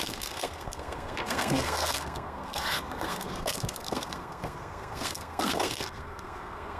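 Hands rummaging through packs of trading cards, cardboard boxes and plastic bags on a wooden shelf: rustling and scraping with a series of sharp handling noises, the loudest at the very start and about five and a half seconds in.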